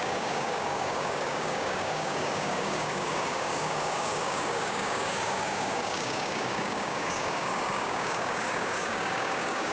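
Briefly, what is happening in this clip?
Diesel tractor engines running as tractors drive past one after another, mixed with passing car traffic, giving a steady engine hum.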